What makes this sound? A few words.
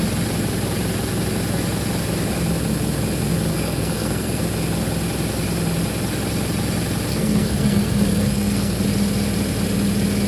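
boom lift engine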